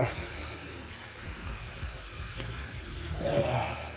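Steady, unbroken high-pitched drone of insects calling.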